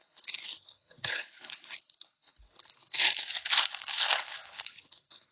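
Foil wrapper of a 2022 Panini Mosaic football card pack crinkling in the hands, then torn open. Short crinkles come in the first second and a half, and the loudest stretch of tearing and crinkling runs from about three seconds in to just past five.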